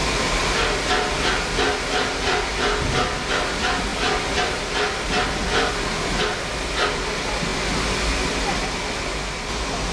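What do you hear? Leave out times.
LMS Princess Coronation class steam locomotive standing and blowing off steam, a loud steady hiss.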